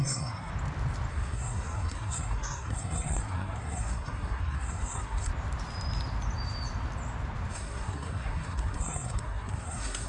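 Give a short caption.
Small songbirds calling over and over: many sharp, high chips and a few short whistled notes, heard over the steady hiss of rain.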